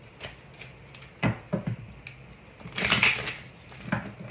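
Tarot cards being shuffled and handled: a few quick card clicks and taps about one and a half seconds in, a longer papery rustle around three seconds, and another click near the end.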